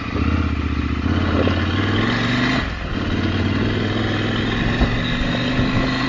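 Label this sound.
motorcycle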